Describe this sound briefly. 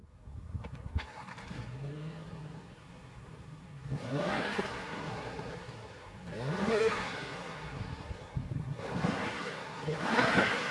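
BMW 535i's 3.0-litre twin-turbo inline-six starting up and settling into idle.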